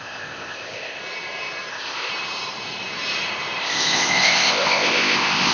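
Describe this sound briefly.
Boeing C-17 Globemaster III's four Pratt & Whitney F117 turbofans, first running with a steady whine while the aircraft moves on the dirt strip.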